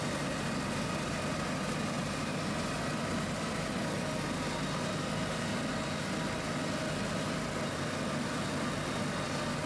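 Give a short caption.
Diesel engine of tracked farm machinery running steadily while travelling on the road, a constant drone that holds the same pitch and loudness throughout.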